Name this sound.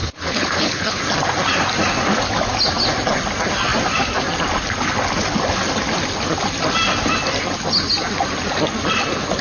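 duck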